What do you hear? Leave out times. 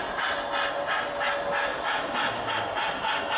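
Model freight train running past on a layout.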